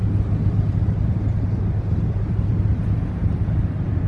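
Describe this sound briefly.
Steady deep hum of a container ship's machinery, holding one even pitch and level.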